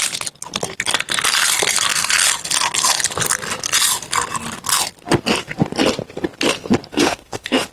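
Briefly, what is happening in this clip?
Close-up eating sounds: many sharp, crisp crunches and chewing as fried snacks and papad are bitten.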